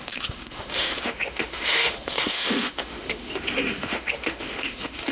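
Close-miked crunching and chewing of a crispy fried-chicken burger, with a few louder crunchy bites about one and a half and two and a half seconds in.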